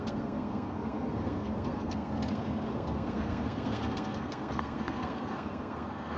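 Steady engine and road noise inside the cab of a heavy Mercedes-Benz vehicle on the move. Near the end there is a brief whoosh as an oncoming car passes.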